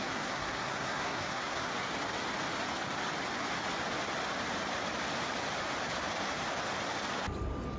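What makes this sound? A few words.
river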